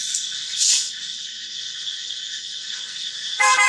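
Steady high buzz of insects in the forest. A brief swish comes about a second in, and near the end a vehicle horn toots twice in quick succession.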